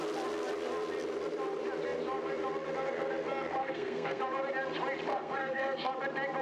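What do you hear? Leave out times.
Several 500cc solo sand-racing motorcycles running flat out together, their overlapping engine notes drifting up and down as they race.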